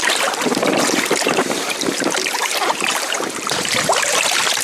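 Choppy water lapping and slapping irregularly against an inflatable belly boat, with strong wind buffeting the microphone.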